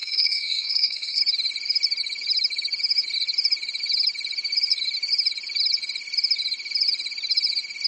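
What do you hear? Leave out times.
Chorus of insects: a steady high-pitched buzz with a faster, regularly pulsing trill above it, running on without a break.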